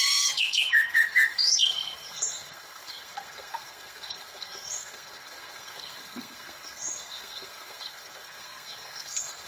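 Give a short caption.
Bali myna calling: a loud, rapid series of short whistled notes, many sliding up or down in pitch, mixed with a few harsh notes.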